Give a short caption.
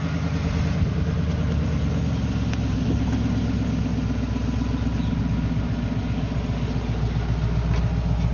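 Ford Mustang Boss 302's 5.0-litre V8 running just after starting, at a steady idle.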